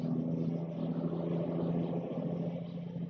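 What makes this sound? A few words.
engine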